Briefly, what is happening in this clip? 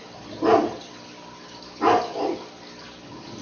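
A dog barking.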